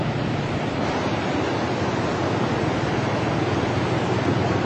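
Tsunami surf breaking on the beach: a steady, unbroken rush of crashing waves and churning water.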